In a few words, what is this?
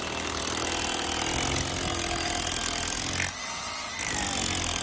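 rotary hammer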